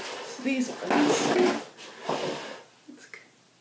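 A woman's short wordless vocal sounds over a rustle of handling noise, loudest about a second in and fading out before the end.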